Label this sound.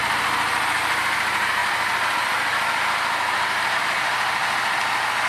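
motorcycle engine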